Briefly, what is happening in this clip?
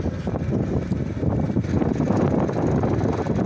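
Steady low rumbling noise with no distinct tones, flickering unevenly throughout.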